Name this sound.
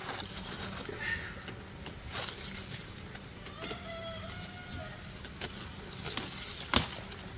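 chicken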